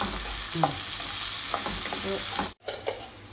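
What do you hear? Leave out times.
Chopped onions frying in oil in a nonstick pan, sizzling while a wooden spatula stirs and scrapes them.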